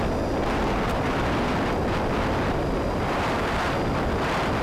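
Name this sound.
wind noise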